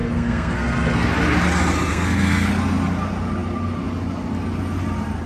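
Street traffic dominated by a motor coach's diesel engine running close by, a steady low hum, with a vehicle passing and swelling louder about one and a half seconds in.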